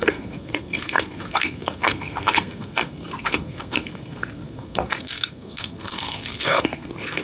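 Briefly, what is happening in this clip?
Close-miked biting and chewing of a honeycomb-topped cream cronut: many crisp, irregular crunches and crackles from the flaky laminated pastry and honeycomb.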